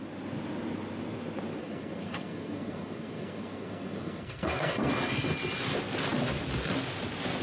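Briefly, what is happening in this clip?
Hospital indoor ambience: a steady low hum.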